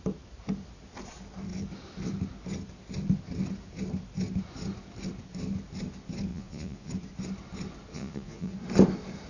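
Tiny Peco track screw being driven through a model railway point into the wooden baseboard with a small precision screwdriver: a faint run of quick clicks and scrapes, about three or four a second, as the screw is turned in.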